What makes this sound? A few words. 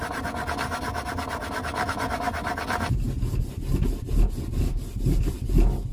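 chisel sharpening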